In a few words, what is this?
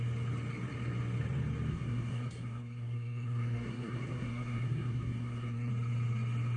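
CNC mill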